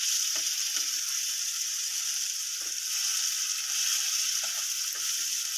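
Chopped tomatoes and onions sizzling in hot oil in a frying pan as a steady hiss, with a spatula stirring and scraping the pan now and then.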